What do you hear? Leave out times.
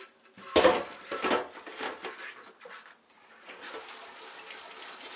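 Water running and splashing in a stainless steel kitchen sink as button mushrooms are rinsed in a steel bowl, broken by a few sharp knocks of the bowl against the sink.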